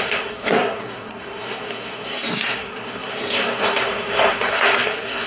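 Large paper plan sheets being leafed through and laid down on a wooden table: rustling, with a few sharper flaps of paper.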